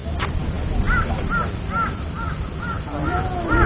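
A bird calling faintly in a near-silent moment: a run of about eight short, arched notes, two or three a second, starting about a second in and lasting until near the end. There is a single faint click shortly after the start.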